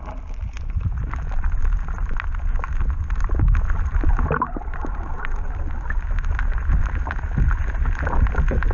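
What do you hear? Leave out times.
Water gurgling and sloshing, heard underwater and muffled, with scattered clicks and knocks.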